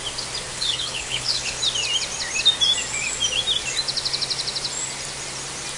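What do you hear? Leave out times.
Small songbirds singing faintly, several phrases with quick, evenly spaced trills.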